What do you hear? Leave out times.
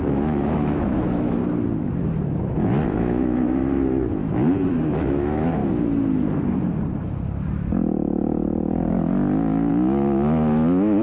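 Yamaha YZ250F four-stroke single-cylinder motocross engine under riding load, its revs climbing and dropping over and over as the rider accelerates, shifts and rolls off for corners, heard close from a helmet camera.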